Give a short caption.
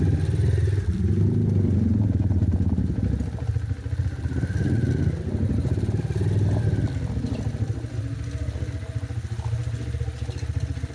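Motorcycle engine running while under way, heard from the rider's seat.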